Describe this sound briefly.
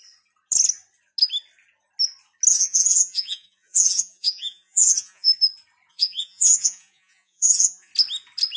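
Caged male Van Hasselt's sunbird (kolibri ninja) calling energetically.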